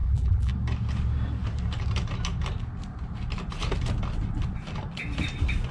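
Hand ratchet with a 6 mm hex socket on an extension, clicking in quick, uneven runs as it screws a rear-set saver bolt into the rear-set mount.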